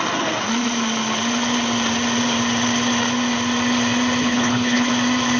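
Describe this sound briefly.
Vitamix blender motor running at speed, blending a spinach and fruit smoothie, with a steady hum whose pitch dips briefly soon after starting.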